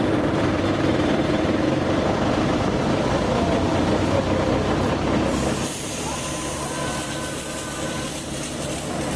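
A fire truck's engine and pump running with a dense rattle; about five and a half seconds in, a steady high hiss comes in as the hose nozzle opens and water sprays out.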